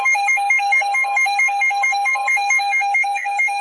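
Midland NOAA weather alert radio sounding its alarm for a new severe thunderstorm warning: a loud, rapid two-pitch warble at about eight beeps a second, with a steady tone under it that cuts off about three seconds in.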